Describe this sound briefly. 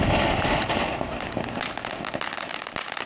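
Ground fountain firework spraying sparks with a steady, loud hiss.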